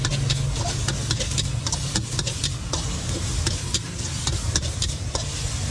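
Holy basil stir fry being tossed in a hot wok: a metal spatula clicking and scraping rapidly against the pan over a steady sizzling hiss, with a low hum underneath. The sizzling stops abruptly shortly before the end.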